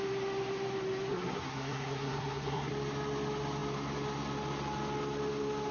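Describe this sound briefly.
Class 170 Turbostar diesel multiple unit pulling away, its underfloor diesel engines running under power.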